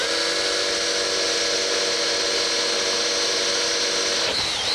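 DeWalt 18V cordless drill running forward with a 1/4-inch bit, boring a pilot hole through a boat hull's gel coat. The motor whine rises as it spins up, holds steady, then winds down and stops near the end.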